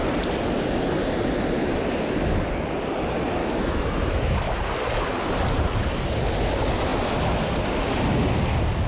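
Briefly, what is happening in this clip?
Ocean surf breaking and washing through shallow water close around the microphone, a steady rushing wash, with wind buffeting the microphone.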